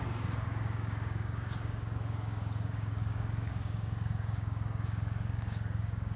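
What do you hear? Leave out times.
A car engine idling with a steady low hum. Faint scrapes and rustles of clothing come now and then as a person is patted down.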